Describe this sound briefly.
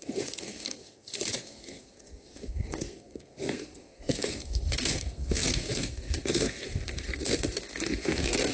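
Dry dead pine branches snapping, cracking and rustling as they are broken and pulled out of a pile by hand.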